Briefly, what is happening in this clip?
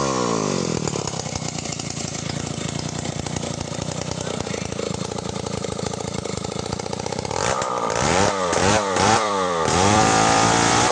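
Stihl chainsaw engine revving and dropping back to a lower, quieter speed.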